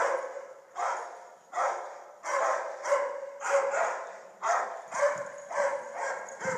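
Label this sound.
dog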